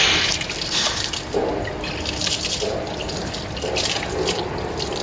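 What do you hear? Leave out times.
Drilling water trickling and splashing in irregular gushes at the rig's mud pit and hoses, over a faint steady low hum.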